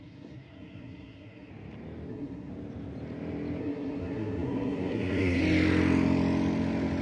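A motor vehicle's engine drawing closer along the road and passing by, growing steadily louder and loudest about five and a half seconds in.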